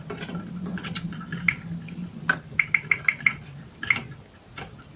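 Light clicks and taps from a smartphone being handled and operated by hand, including a quick run of five clicks at about six a second around the middle, over a faint low hum.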